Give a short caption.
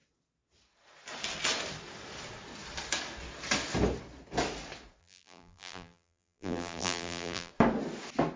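Household things being handled and moved: footsteps, a plastic bag rustling, and a run of knocks and rubs.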